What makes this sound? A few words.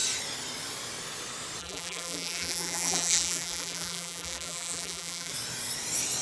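swishing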